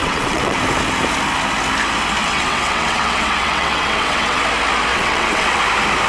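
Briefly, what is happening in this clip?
Case 580L Turbo backhoe's turbocharged diesel engine running steadily as the machine drives around.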